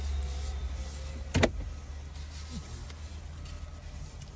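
Low, steady rumble of a car idling, heard from inside the cabin, with one short sharp sound about one and a half seconds in.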